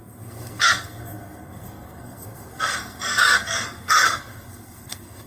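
A crow cawing: four harsh caws, one about half a second in and then three more close together in the second half.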